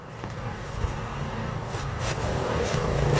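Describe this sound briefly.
Heavy knife chopping and shaving the husk off a green coconut on a wooden board.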